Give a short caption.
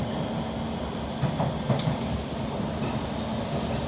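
Kawasaki C151 metro train running, heard from inside the carriage: a steady rumble of the wheels on the track under a steady motor hum.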